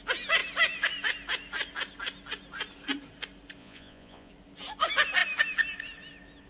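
High-pitched giggling laughter in two bouts of quick, rising-and-falling syllables, the second bout shorter, over a steady low hum.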